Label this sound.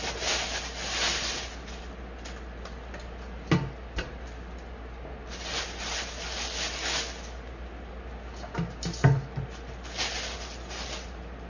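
mushroom handling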